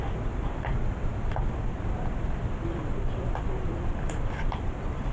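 Light clicks and ticks at irregular intervals, about six of them, from hands handling a shirt and its price tags.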